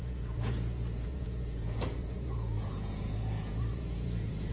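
A steady low engine hum, like an idling motor vehicle, with a couple of sharp clicks.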